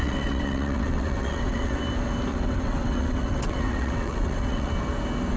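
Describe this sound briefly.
Small camera drone's propellers humming steadily with a high whine as it is brought back down to land.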